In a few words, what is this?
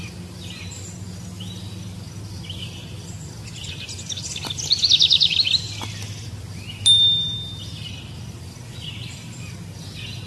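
bird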